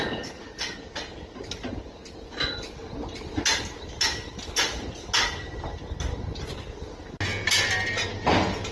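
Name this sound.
hammer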